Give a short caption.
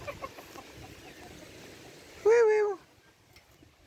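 Roosters calling in a gamefowl yard: faint clucks and distant crowing over steady background noise.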